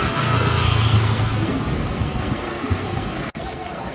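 A car passing on the street, its low engine hum and tyre noise swelling over the first two seconds within steady street noise. The sound drops suddenly a little after three and a half seconds in.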